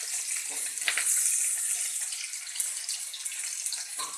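Sliced onions with green and dried red chillies sizzling steadily in hot mustard oil in a kadhai, frying toward golden, with a spatula scraping and knocking against the pan a few times.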